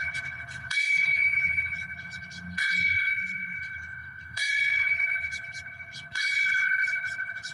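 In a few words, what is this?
bell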